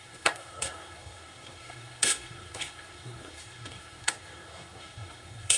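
Metal spatula stirring diced squash in an aluminium wok, clinking and scraping against the pan about seven times at an uneven pace, over a steady low hum.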